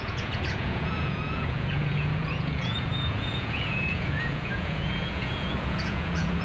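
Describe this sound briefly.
Rushing river water hissing steadily.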